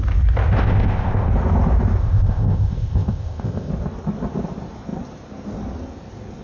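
Rain with a long roll of thunder: a sharper crack about half a second in, then deep rumbling that slowly dies away.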